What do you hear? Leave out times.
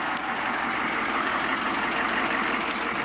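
A 1997 Chevrolet Silverado 3500HD's 6.5-litre turbo-diesel V8 idling steadily.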